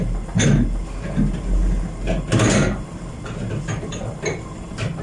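Scattered knocks and clicks of kitchen items being handled off to the side, with one louder clatter about two and a half seconds in and a few light ticks near the end.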